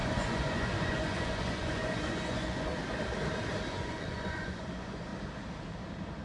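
Freight cars (covered hoppers and tank cars) rolling by on the rails: a steady rumble and rattle of wheels and trucks with faint steady wheel-squeal tones over it, fading steadily as the tail of the train moves away.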